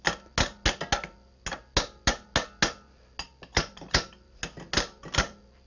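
Small hammer tapping repeatedly, two or three sharp metallic taps a second, on locking pliers clamped to the end cap of a level's vial assembly, trying to drive the stuck cap round. The taps stop about a second before the end.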